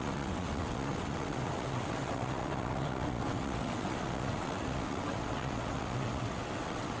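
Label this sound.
traffic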